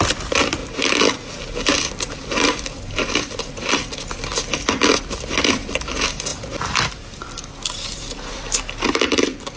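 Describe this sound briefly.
Crushed ice being chewed close to the microphone: crisp crunches in quick, irregular runs.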